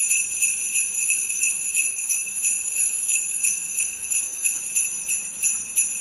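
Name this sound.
jingle bells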